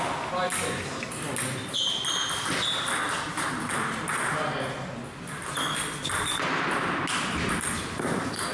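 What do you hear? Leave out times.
Table tennis balls clicking off bats and tables, a scatter of short sharp ticks with a brief ringing ping, over voices chattering in a reverberant sports hall.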